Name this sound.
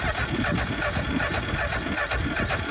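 snowmobile engine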